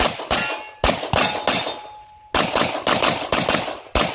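Pistol shots fired in quick succession: a string of about five shots, a short pause, then about eight more fast shots.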